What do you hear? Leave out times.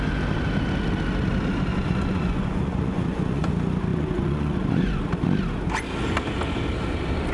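Triumph motorcycle heard from the rider's seat in traffic.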